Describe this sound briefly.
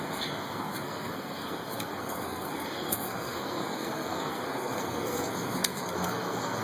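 Steady outdoor background noise with a few faint, brief high chirps or ticks.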